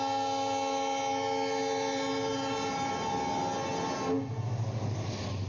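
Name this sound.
freight train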